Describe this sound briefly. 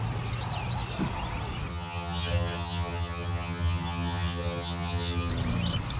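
Many birds chirping in short, high calls throughout, over a faint steady low hum.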